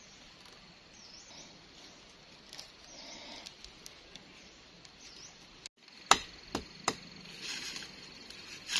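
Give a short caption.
Wooden poles knocking and clattering as they are handled.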